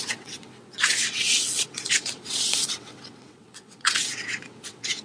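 Pages of a paper notebook being turned by hand, rustling in several short bursts spread over a few seconds.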